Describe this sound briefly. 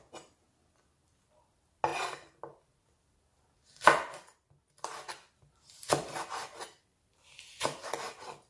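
Chef's knife slicing fresh chillies on a wooden cutting board, the blade knocking the board in irregular runs of cuts with short pauses between.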